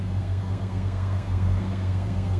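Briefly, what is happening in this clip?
1971 Chevy Chevelle SS V8 idling through a true dual exhaust with 2 1/4-inch pipes, a custom H-pipe and Flowmaster Super 10 mufflers: a steady, deep exhaust note.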